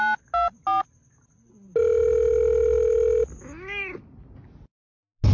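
Four quick telephone keypad beeps, then a steady phone tone held for about a second and a half, followed by a short meow from a cat that rises and falls in pitch. Near the end, after a brief silence, a different loud sound with a wavering tone over a low hum begins.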